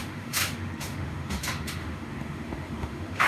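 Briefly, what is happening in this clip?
Irregular small clicks and knocks from a Hunter Pacific Aurora ceiling fan's fittings being handled at the motor housing and blade arms during installation.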